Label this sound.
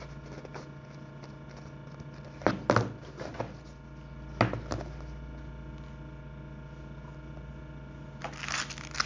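sunglasses case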